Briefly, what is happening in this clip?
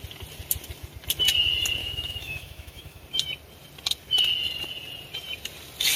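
Wild turkeys calling faintly: a run of short, evenly spaced calls.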